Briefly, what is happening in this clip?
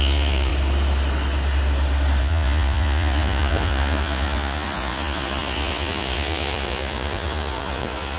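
Heavy diesel trucks climbing an incline close by, engines working under load with a deep steady rumble.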